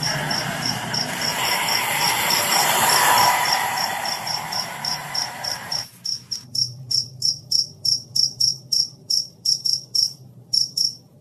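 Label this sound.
cricket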